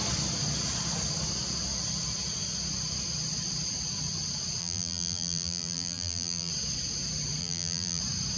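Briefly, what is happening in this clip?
A steady insect chorus, a continuous high-pitched drone at two close pitches, over a low steady rumble.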